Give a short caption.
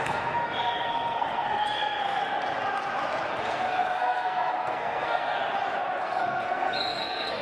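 Volleyball rally in a large, echoing gym: sneakers squeak on the hardwood floor, the ball thuds at intervals, and many voices talk and call in the background.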